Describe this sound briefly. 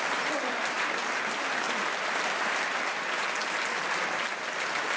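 Large stadium crowd applauding, a dense, unbroken clapping with voices of nearby spectators mixed in.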